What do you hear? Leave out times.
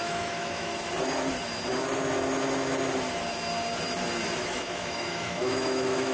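Dyson Small Ball upright vacuum cleaner running steadily with a high whine.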